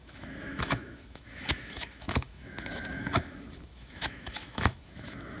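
Stack of 1998 Bowman baseball cards being flipped through one at a time by thumb, each card giving a short, sharp tap or snap as it slides off the stack, roughly once a second.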